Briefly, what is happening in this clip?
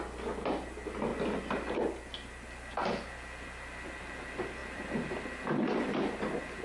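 Irregular knocks, clicks and rattles of small objects being handled on a desk.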